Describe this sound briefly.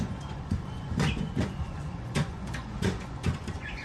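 Cooking work at a metal baking setup: many irregular sharp knocks and clinks of utensils striking metal, a few at a time, with a few short high squeaks.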